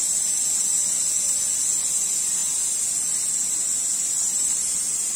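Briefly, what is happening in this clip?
Steady high-pitched insect drone that sets in abruptly and holds without a break.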